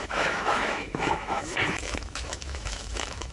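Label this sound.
velcro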